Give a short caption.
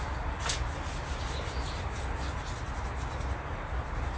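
Paintbrush rubbing fabric paint into denim.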